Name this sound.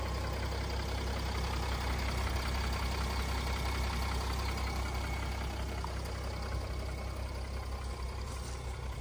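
diesel engine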